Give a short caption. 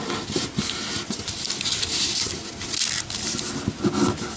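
A sheet of origami paper being folded and creased by hand: short sharp crackles and rustles in scattered bursts as fingers press and smooth the folds flat.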